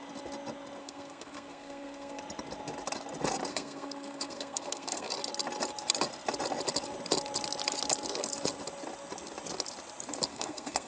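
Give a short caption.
Crabs clicking and scraping as they clamber over each other and the wire mesh of a crab trap, heard underwater.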